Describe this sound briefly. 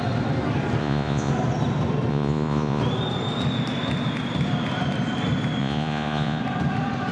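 Game sound of an indoor futsal match: players' and spectators' voices echoing in the hall, with the ball being kicked and bouncing on the wooden court.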